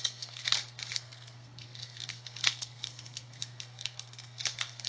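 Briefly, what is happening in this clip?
Foil wrapper of a Pokémon booster pack being torn open and crinkled by hand, in irregular bursts of crackling and rustling, over a steady low hum.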